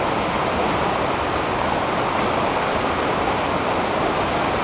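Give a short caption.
Fast water rushing steadily over rocks in a mountain stream's rapids, a dense, even rush of water.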